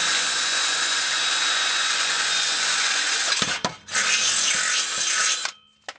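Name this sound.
drill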